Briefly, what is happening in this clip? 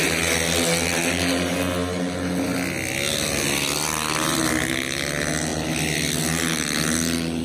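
Flat-track racing motorcycles at race pace, engine notes gliding up and down in pitch as riders back off into the corner and get on the throttle out of it. The sound swells and fades several times as bikes pass.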